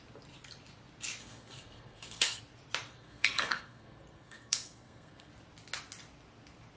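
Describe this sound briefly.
Close-up eating sounds from boiled seafood: irregular cracks and snaps as cooked snow crab leg and lobster shell is pulled apart by hand, mixed with chewing and wet mouth sounds.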